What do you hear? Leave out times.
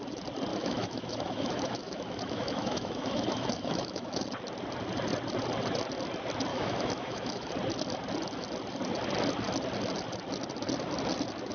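Wind rushing over the microphone of a handlebar-mounted camera on a road bike at speed, mixed with tyre and road noise.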